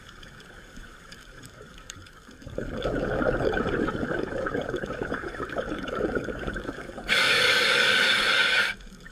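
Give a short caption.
Scuba diver breathing through a regulator: a short, loud hiss from the demand valve on each inhale, a pause.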